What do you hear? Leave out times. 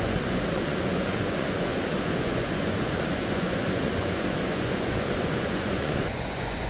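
Steady rush of river water running through broken white water.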